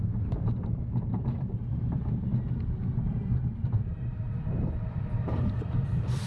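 Roller coaster car running along its steel track: a steady low rumble of the wheels on the rails with scattered clacks and rattles, and a brief loud hiss near the end.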